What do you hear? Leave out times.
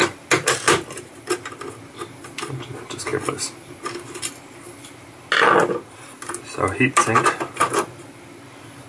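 Scattered clicks and clinks of metal hand tools: nut drivers being handled and turned on the small nuts that hold a metal cover plate down on a circuit board.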